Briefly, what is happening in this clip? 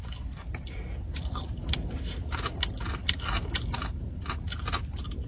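A person chewing mouthfuls of rice eaten with chopsticks from a steel pot, many short irregular clicks of chewing.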